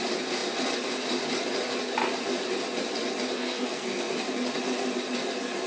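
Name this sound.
blender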